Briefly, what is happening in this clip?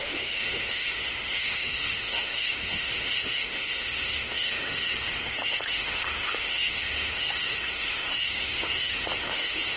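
A steady pulsing chorus of crickets and other night insects.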